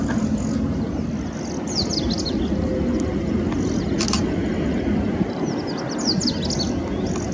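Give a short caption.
Steady low rumble of a Boeing 777's GE90 jet engines at taxi power.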